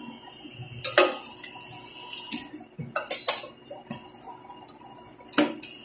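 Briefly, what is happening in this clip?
Wooden spoon knocking and scraping against a stainless steel pot while stirring a big batch of pork chunks.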